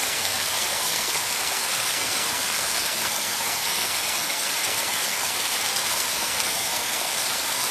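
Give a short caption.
Steady, unchanging rush of running water flowing through a fish-farm trout pond.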